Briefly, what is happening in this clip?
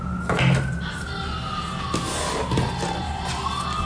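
A siren wailing, its pitch slowly rising and falling in one long sweep after another.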